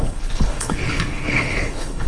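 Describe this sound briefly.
Hands handling painting gear on a painting board: a few light clicks and knocks with soft rustling, as a sheet of watercolor paper is laid in place.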